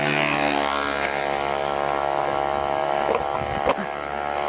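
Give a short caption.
A motor engine running steadily.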